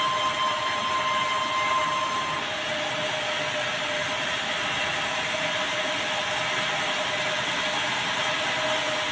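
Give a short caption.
Large band sawmill cutting a hard, dry bengkirai (yellow balau) log: a steady, high-pitched whine of the blade running through the wood.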